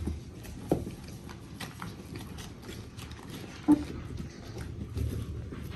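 Three-week-old Border Collie puppies scrabbling and shuffling on puppy pads, with two short faint squeaks, about half a second in and about three and a half seconds in.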